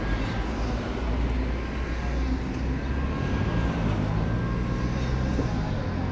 Sound effects > Other mechanisms, engines, machines
20250513 0934 dril phone microphone
field, atmophere, recording